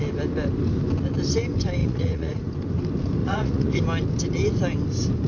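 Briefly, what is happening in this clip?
Steady engine and road noise inside a moving car's cabin, with muffled talk at times.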